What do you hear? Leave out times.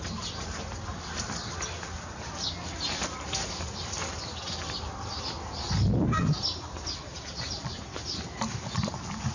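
Microphone handling noise from the camera being swung about.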